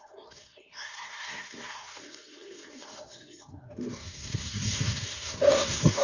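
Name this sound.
kitten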